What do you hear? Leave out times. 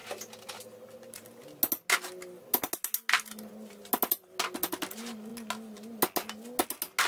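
Hand tools working on a two-cylinder jet ski engine.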